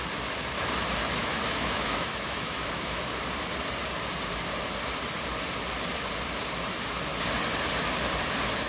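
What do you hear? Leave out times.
Small waterfall's two streams splashing into a rock pool: a steady rush of water.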